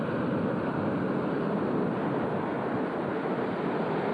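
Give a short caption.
Ocean surf breaking on the beach: a steady rushing wash of noise with no distinct individual sounds.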